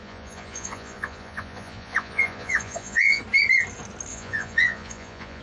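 Mame shiba puppy giving a string of short, high-pitched whines and squeaks, several sliding down in pitch, loudest a little past the middle.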